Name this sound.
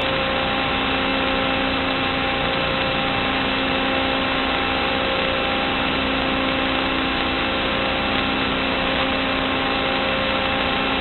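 electrical hum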